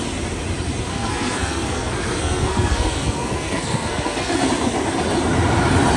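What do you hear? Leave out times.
A train passing close by on a main line.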